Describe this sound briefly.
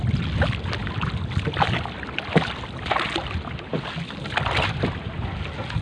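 Wooden paddle strokes splashing in seawater as a small outrigger canoe is paddled, with water lapping at the hull and wind buffeting the microphone.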